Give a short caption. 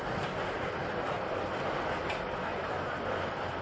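A tall jet of hot mud and water blasting up out of the ground in an eruption, making a loud, steady rushing noise.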